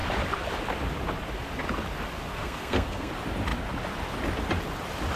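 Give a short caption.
Water rushing and splashing around a log flume boat moving along the flume channel, with wind buffeting the microphone as a heavy low rumble.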